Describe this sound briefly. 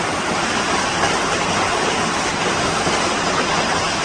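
Steady rain falling through tree foliage, an even hiss of drops on the leaves.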